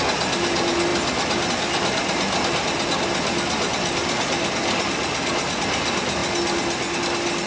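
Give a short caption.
High-speed sachet packing machine for spice powder running: a loud, rapid, even mechanical clatter, with a steady hum that fades out and returns.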